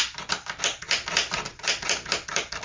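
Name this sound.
wire scraping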